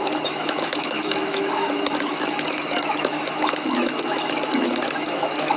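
Fingers tapping quickly on the keys of a desktop calculator: an uneven run of light plastic key clicks, several a second.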